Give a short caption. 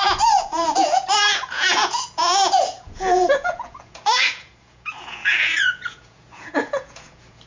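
A four-month-old baby laughing hard in a string of short, high-pitched bursts.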